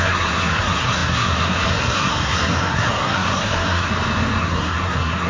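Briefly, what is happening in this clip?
Heavy diesel engines of a CAT 320D RR excavator and dump trucks running steadily at work.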